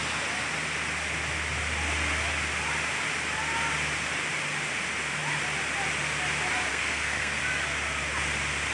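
Steady rush of a waterfall cascading over rock terraces, with faint distant voices of people at the falls.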